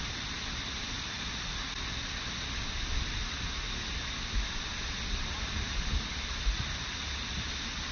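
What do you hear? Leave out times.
A small waterfall cascading in thin streams down a steep rock face: a steady, even hiss of falling water.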